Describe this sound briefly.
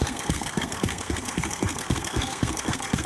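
1926 International Harvester Type M 3 HP single-cylinder hit-and-miss stationary engine running steadily on a petrol/kerosene mix, with a regular beat of sharp knocks and clatter.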